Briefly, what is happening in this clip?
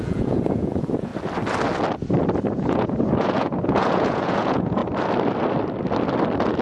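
Wind buffeting the microphone, a dense low rumble with gusts.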